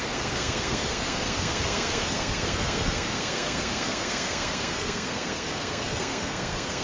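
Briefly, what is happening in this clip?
Steady, even hiss of storm wind moving through trees.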